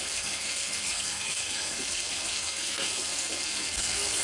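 Pork loin medallions sizzling in olive oil in a hot frying pan, a steady hiss with one sharp click about three seconds in. The frying gets louder near the end as the pan is moved.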